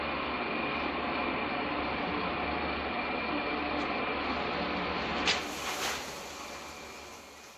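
Steady hum of room machinery with a faint high tone running through it, broken about five and a half seconds in by a brief sharp crackle; the sound then fades out toward the end.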